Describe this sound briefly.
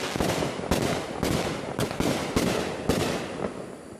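Legend Fireworks Venom 500g consumer cake firing.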